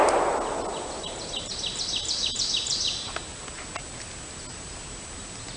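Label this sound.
gunshot echo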